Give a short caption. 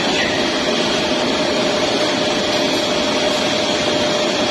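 Poultry processing line running: the electric motors and machines of the overhead shackle conveyor line give a steady mechanical noise with a constant whine.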